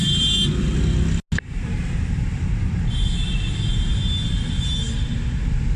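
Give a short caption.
Busy street traffic: auto-rickshaw, car and motorbike engines running in a steady rumble, with vehicle horns honking several times.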